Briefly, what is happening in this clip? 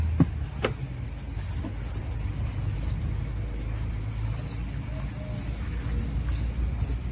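A microfiber cloth is wiped over the plastic parts of a car's engine bay.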